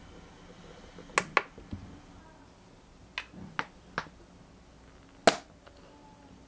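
Plastic squeeze bottle of mayonnaise being opened, handled and squeezed over sliced onions in a glass bowl: a series of sharp, short plastic clicks and taps, with the loudest single click near the end.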